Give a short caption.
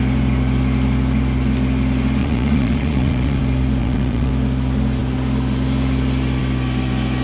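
Kubota LX2610 compact tractor's three-cylinder diesel engine running steadily as the tractor works logs with its grapple.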